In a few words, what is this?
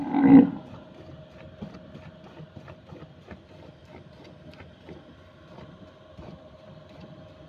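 cow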